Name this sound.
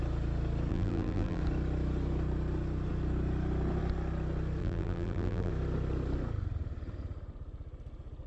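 scooter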